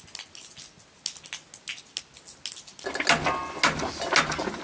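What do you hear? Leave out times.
A large steel cooking pot and its metal lid being handled over a wood fire: a run of clattering knocks and scrapes as the lid is set in place and bricks are laid on top to weigh it down, with fainter ticks before it starts.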